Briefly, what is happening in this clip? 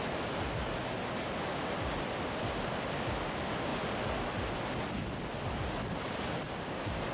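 Steady rush of the American Falls and the churning river rapids below it, with wind buffeting the microphone.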